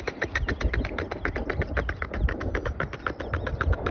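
Wind buffeting the microphone, an uneven low rumble, with a rapid run of small clicks at about ten a second.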